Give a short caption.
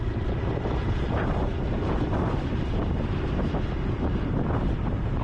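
Honda Super Cub C125's 125 cc single-cylinder four-stroke engine running steadily while the bike rides along, under heavy wind rumble on the microphone.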